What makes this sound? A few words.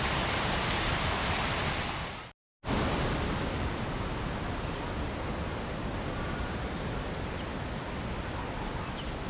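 waterfall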